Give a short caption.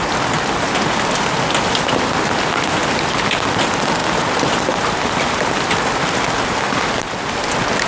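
Steady rain falling, with many small drop ticks on nearby surfaces.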